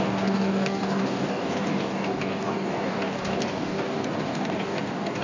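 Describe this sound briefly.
Foundry floor noise: a steady hum with many sharp crackles and clicks while a forklift-held ladle pours molten metal into a furnace.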